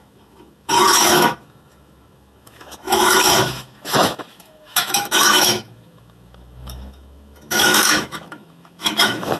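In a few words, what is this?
scraping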